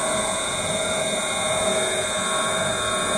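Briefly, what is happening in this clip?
CNC router spindle on a variable-frequency drive spinning up.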